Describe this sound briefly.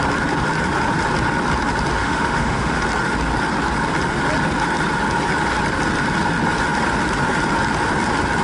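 Steady rushing wind and road noise on a bicycle-mounted action camera riding at speed, with a faint constant hum and no change throughout.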